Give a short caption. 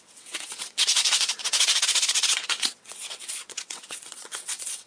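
Sandpaper rubbed by hand over the Feiyue FY06's slipper clutch pad in rapid scratching strokes, in four long spells with short pauses between.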